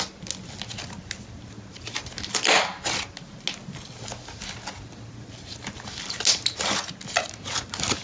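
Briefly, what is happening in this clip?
Butter slime being stretched, squeezed and folded by hand, giving scattered sticky pops and crackles.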